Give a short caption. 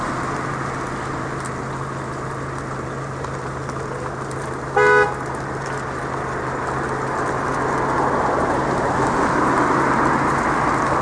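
Steady car engine and road noise.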